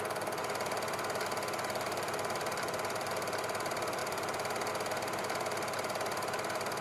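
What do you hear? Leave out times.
Super 8 film projector running: a steady mechanical whirr with a faint clatter, unchanging throughout.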